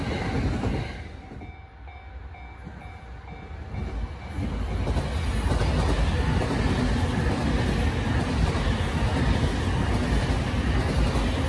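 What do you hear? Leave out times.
Electric commuter trains of the JR Chūō–Sōbu local line passing close by, wheels clattering over the rail joints.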